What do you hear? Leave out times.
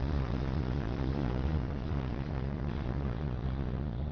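Motorcycle ridden on an open road, its engine running under steady wind rush on the helmet microphone.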